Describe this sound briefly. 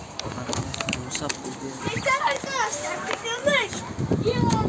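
Children's high voices calling out in bursts.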